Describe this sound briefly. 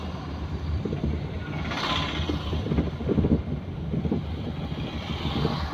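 Engine and road noise inside a moving car in slow town traffic, a steady low rumble full of small rattles and knocks.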